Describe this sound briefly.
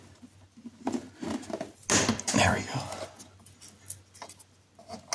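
Hands working plastic electrical connectors and rubber hoses in a car's engine bay.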